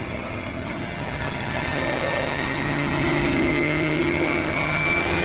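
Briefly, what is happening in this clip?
Porsche 991 GT3 Cup race car's flat-six engine heard from inside the cabin, pulling in fourth gear.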